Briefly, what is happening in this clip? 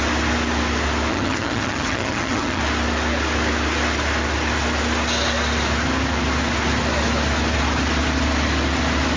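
Engine of a delivery truck powering its boom, running steadily as a loud, even drone with a low hum. A few brief higher hissing bursts come over it.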